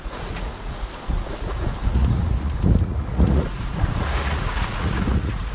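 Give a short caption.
Wind rushing over the microphone of a camera worn by a skier moving downhill, with the skis hissing and scraping over groomed snow.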